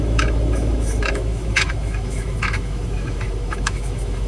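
Scattered faint clicks and ticks from handling a racing quadcopter's carbon-fibre frame and its screw-on video antenna, over a low steady hum.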